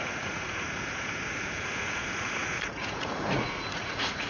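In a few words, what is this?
room tone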